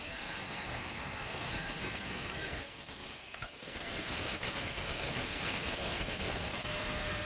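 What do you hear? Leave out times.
Electric angle grinder starting up and cutting steel plate with a cutting blade of the kind said to outlast abrasive discs.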